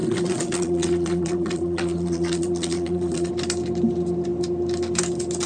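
Paper strips being handled and folded, giving quick, irregular light ticks and crackles over a steady faint hum.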